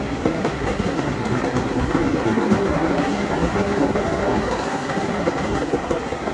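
New York City subway train running past on a far track: a steady rumble of steel wheels on rail, with clicking as the wheels cross rail joints.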